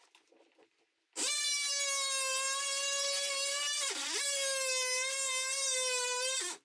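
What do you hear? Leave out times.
Oscillating multi-tool cutting into an electrical outlet cover plate.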